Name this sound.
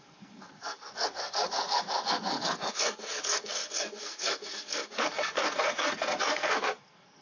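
hand saw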